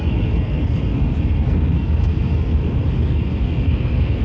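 Steady low rumble and rush of a Tokaido Shinkansen train running at high speed, about 265 km/h, heard from inside the passenger car.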